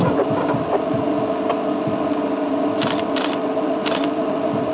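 A steady mechanical hum with three short sharp clicks, about three, three and a half and four seconds in.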